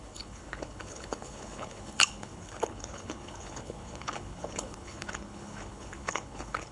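Close-miked chewing of sticky chicken in sweet-and-sour sauce: irregular wet mouth clicks, with a couple of louder ones about two and three seconds in.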